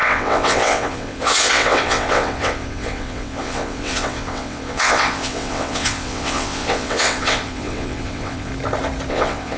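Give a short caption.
Small metal screws and flat washers clinking and rattling in scattered bursts as they are handled and set onto a metal roof-rack frame, with a faint steady hum underneath.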